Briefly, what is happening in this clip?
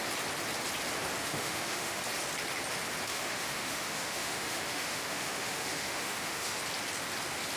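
Steady rain falling on banana leaves, garden plants and wet paving: an even hiss with fine single drop hits.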